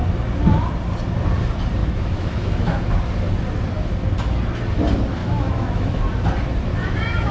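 Steady low hum of the shop's background machinery, with a few light knocks as a chef's knife cuts through a muskmelon on a wooden cutting board. Indistinct voices come in near the end.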